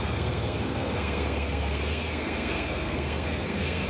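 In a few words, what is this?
diesel locomotive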